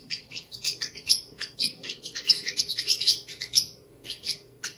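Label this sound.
parrot chick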